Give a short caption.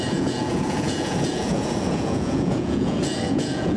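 A JR West 103 series electric train starts away from the platform and passes close by, gathering speed.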